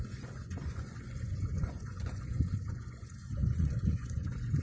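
Water lapping and sloshing against an inflatable dinghy's tube: a steady noisy wash with a few low bumps about three and a half to four and a half seconds in.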